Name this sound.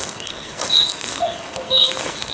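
birds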